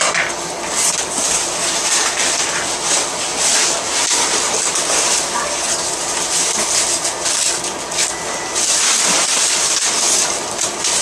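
Rustling and crinkling of foam packing peanuts and plastic bags as hands dig through a cardboard box and lift out bagged comic books: irregular sharp crackles and scrapes, none steady.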